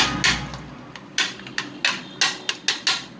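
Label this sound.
clicks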